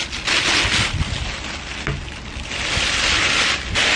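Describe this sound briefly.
Thin plastic carrier bag rustling and crinkling in irregular bursts as it is handled and pulled off a takeout order, with a couple of sharp knocks.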